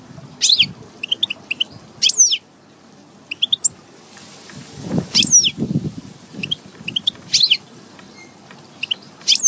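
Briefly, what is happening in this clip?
European goldfinch singing: repeated bursts of quick, high twittering chirps and trills.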